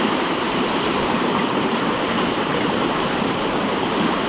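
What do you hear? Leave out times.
Fast, shallow river water rushing over a rocky riffle: a steady, even rush of white water.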